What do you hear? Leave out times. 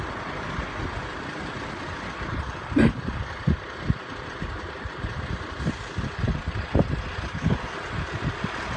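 Diesel engine of a MAN fire engine running as it pulls out of the station bay and drives away.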